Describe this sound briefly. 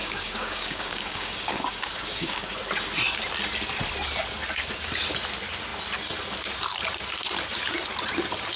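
Steady wash of running water, with scattered small clicks and knocks over it.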